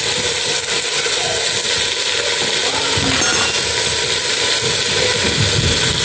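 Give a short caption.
Eggplant pieces sizzling as they fry in hot oil in an open aluminium pressure cooker.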